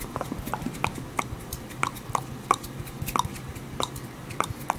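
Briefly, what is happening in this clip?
Close-miked ASMR mouth sounds.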